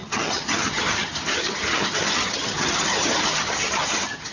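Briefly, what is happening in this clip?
A toilet fixing kit being unpacked by hand: a few separate clicks.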